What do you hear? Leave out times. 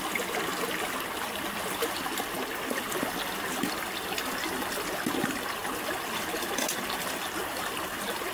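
Shallow creek water trickling steadily, with scattered sharp clicks and knocks from large freshwater clam shells being handled on the rock.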